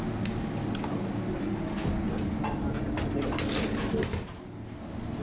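Steady hum of commercial kitchen ventilation, with a cluster of sharp clicks and knocks from metal utensils and handling in the middle. Just past the middle the sound goes dull for about a second, then the hum comes back.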